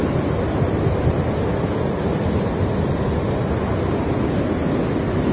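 Muddy flash-flood water after a cloudburst rushing past in a torrent: a loud, steady rush of water.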